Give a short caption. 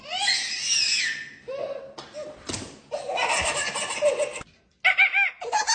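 Babies laughing hard in several bursts of rapid, pulsing giggles, separated by short gaps.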